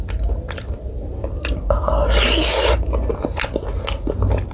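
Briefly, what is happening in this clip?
Close-miked eating: a person chewing and biting mouthfuls of pork leg curry with rice, with many sharp, wet mouth clicks and smacks. There are a few longer, louder bursts of chewing or crunching.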